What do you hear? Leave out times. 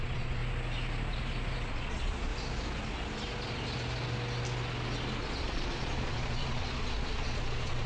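Birds chirping now and then over a steady wash of outdoor noise with a low hum.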